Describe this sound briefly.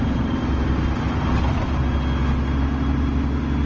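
Inside a moving 2002 Gillig Advantage transit bus.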